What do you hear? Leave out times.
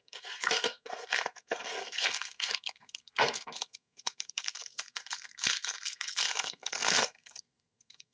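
A trading-card pack's wrapper is torn open and crinkled by hand, and the cards are slid out and shuffled.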